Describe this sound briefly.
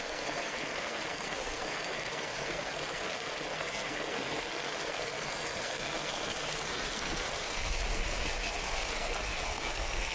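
A small brook running steadily.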